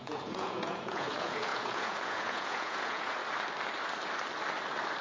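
Hall full of seated people applauding: a few scattered claps at first, swelling into steady applause about half a second in.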